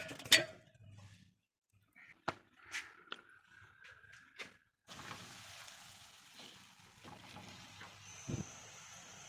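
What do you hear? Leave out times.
Roti making at a gas stove with an iron griddle.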